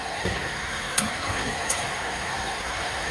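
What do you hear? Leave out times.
An APT depositor running: a steady mechanical whirr from its electric motor and belt drive.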